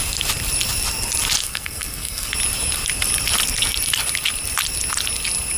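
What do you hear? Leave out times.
Insects droning with a steady, high, multi-toned whine that slowly grows louder, over scattered sharp clicks and crackles.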